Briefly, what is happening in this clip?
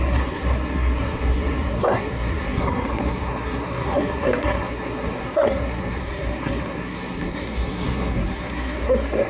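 A bird's short, low whistled notes, given singly and in small irregular runs, a few with a quick upward flick, over a steady low rumble.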